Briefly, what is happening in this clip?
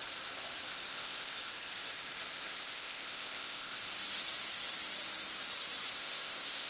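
Electric-motor bandsaw sawmill cutting lengthwise through a walnut log: a steady, high hiss of the band blade in the wood.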